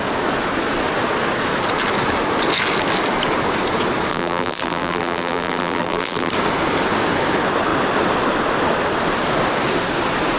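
Fast river water rushing over boulders in a steady wash, with a few faint, light clicks as split shot is taken from its dispenser and fitted to the line.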